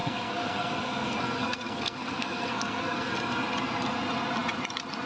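Steady mechanical hum of a running engine or motor, with a few light metal clicks from serving tongs and scissors on the counter.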